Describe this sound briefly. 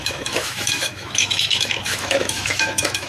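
A dog eating dry kibble from a metal cooking pot: rapid, irregular crunching, with the food and its chain collar clinking against the pot.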